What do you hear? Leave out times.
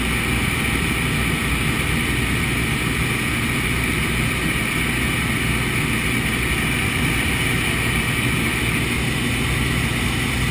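Steady drone of a small jump plane's engine and propeller with rushing air, heard from inside the cabin in flight.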